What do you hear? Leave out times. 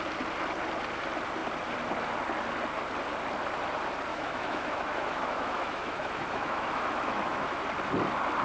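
A steady rushing noise that swells briefly a few times.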